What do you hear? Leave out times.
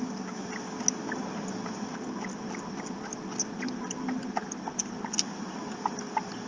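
Kittens suckling from a milk feeding bottle: faint, irregular little clicks and smacks throughout, over a faint steady hum.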